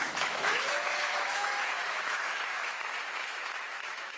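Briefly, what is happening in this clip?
Audience clapping.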